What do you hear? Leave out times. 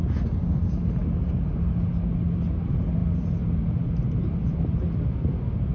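Cabin noise inside the L0 series superconducting maglev train running at high speed: a loud, steady rumble with a steady low hum over it.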